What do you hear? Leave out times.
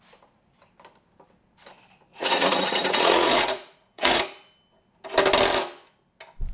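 Cordless impact driver hammering bolts down in three bursts.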